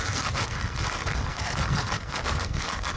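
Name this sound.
plastic bag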